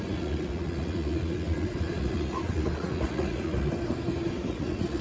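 Loaded coal cars of a freight train rolling past a grade crossing: a steady, loud rumble of steel wheels on rail, with a steady tone running over it.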